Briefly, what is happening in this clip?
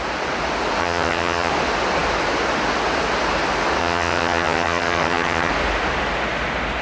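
River water rushing over a stony bed and a low weir.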